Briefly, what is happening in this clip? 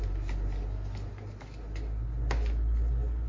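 Handling of cordless drill parts: gloved hands seat the motor and gearbox in the plastic housing.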